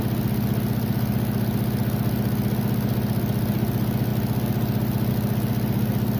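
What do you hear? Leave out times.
Washing machine running: a steady low motor hum over an even wash of noise, unchanging in pitch and level.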